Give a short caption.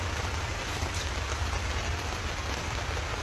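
Steady rain falling, an even hiss of drops with a constant low rumble beneath.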